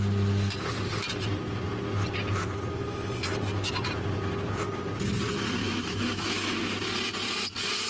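Continuous scraping and rasping of metal being worked on square steel tubing, over a low steady hum, starting abruptly.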